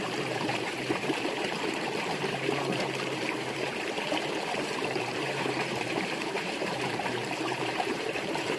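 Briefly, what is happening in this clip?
Shallow rocky stream running over stones, a steady, even rush of water.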